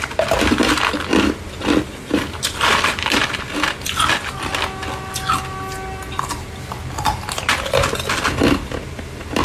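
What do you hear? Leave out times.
Clear ice cubes being bitten and chewed: a long run of irregular, sharp crunches and cracks as the ice breaks between the teeth.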